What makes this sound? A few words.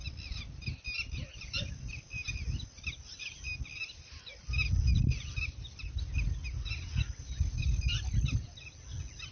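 birds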